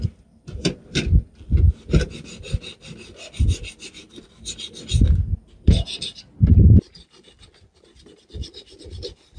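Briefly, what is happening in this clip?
Hands rubbing and peeling loosened paint off a diecast model car body in a metal tin tray: a fine, rapid crackly scratching with scattered knocks of the body against the tray.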